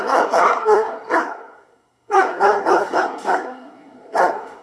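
Dog barking in two quick runs of sharp barks, then one more single bark near the end.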